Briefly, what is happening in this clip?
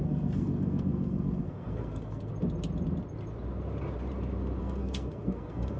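Semi-truck's diesel engine droning inside the cab as it drives at highway speed.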